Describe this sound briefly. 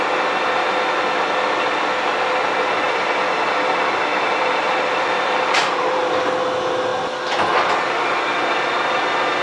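Lathe running steadily while a small carbide boring bar takes a light finishing cut in the 60-degree center taper of a Buick roller camshaft.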